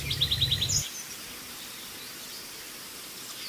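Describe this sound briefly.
Several forest birds calling, with repeated fast trills and short whistled notes, some sliding up or down in pitch.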